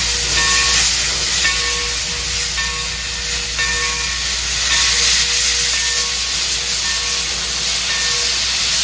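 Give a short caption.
Steam locomotive blowing steam from its open cylinder drain cocks.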